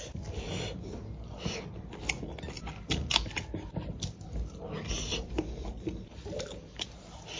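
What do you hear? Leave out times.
Close-up chewing and biting of a mouthful of rice and fish curry eaten by hand, with many small wet clicks and smacks throughout.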